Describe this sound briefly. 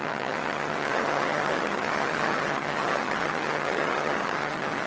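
Steady wind rush on the microphone of a motorcycle riding at speed, with the Honda Rebel 250's engine running underneath.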